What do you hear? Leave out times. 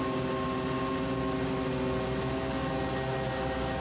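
Agent boat's engine running steadily at low revs as it holds alongside a tanker.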